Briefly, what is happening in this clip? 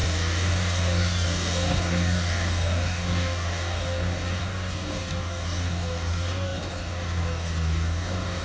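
Komatsu PC210 excavator's diesel engine running steadily with a low drone as it works, loading a dump truck.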